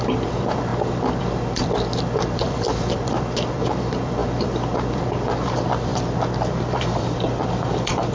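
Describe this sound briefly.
Close-up wet chewing of raw live small octopus, with many small sticky clicks and crackles from the mouth.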